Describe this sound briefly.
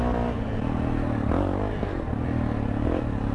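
Yamaha XT660R's 660 cc single-cylinder four-stroke engine, breathing through an Akrapovič titanium exhaust, running under load on a gravel track.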